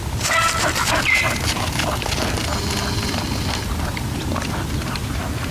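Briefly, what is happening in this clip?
A dog barking.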